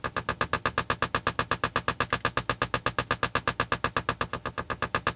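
Three-transistor astable multivibrator 'ratata' sound generator, heard through an amplifier: a machine-gun-like rattle of short buzzy pulses, about ten a second, at an even rate.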